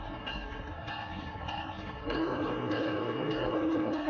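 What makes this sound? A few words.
train horn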